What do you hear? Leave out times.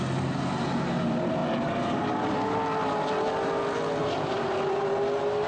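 A pack of vintage modified race cars running laps on a short oval, several engines overlapping, their pitch rising and falling over and over as the cars accelerate down the straights and lift into the turns.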